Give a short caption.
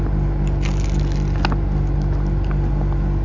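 Thin plastic drinking-water pouch from a self-heating rice kit crinkling and crackling as it is squeezed and pinched open by hand, with scattered small clicks.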